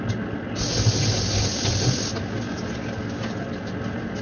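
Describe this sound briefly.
Tilapia in spiced yellow broth simmering in a wok: a steady bubbling hiss with small pops.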